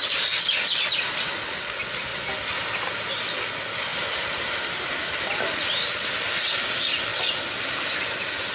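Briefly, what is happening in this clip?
Birds calling in short rising chirps and twittery bursts several times, over a faint steady hiss.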